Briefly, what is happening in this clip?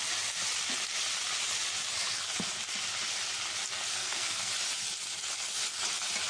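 Eggplant and green tomato pieces sizzling in hot oil in a wide iron kadai: a loud, steady hiss with a few small crackles.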